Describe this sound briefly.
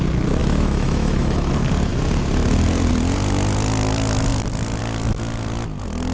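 Offroad motorcycle engine under hard throttle, heard from a helmet camera.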